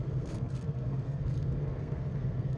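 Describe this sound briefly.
A one-wheeled electric board's hub motor whines over a steady tyre rumble on asphalt.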